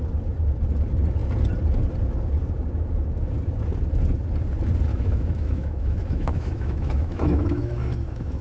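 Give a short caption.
Toyota Hilux/SW4 being driven, heard from inside the cabin.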